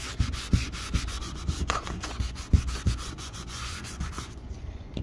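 150-grit sandpaper rubbed by hand in quick back-and-forth strokes, several a second, over a PVC vinyl shed roof, stopping about four and a half seconds in. This is roughing up the vinyl so the primer and cement will grip.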